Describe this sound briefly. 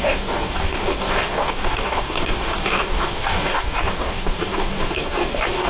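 Close-mic chewing of a mouthful of sausage onion bread, a steady run of short wet clicks and crunches.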